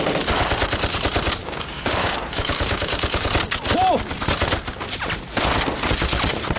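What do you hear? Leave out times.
Battle gunfire: rapid, overlapping machine-gun and rifle fire with shots packed densely together, running on without a break.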